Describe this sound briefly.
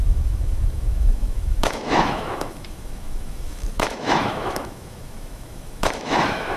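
Springfield XD(M) 9mm pistol with a 3.8-inch barrel fired in slow aimed single shots.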